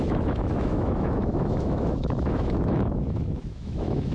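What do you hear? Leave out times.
Heavy wind buffeting the microphone of a camera moving downhill on skis: a dense, low rumbling noise that swells and drops briefly a few times.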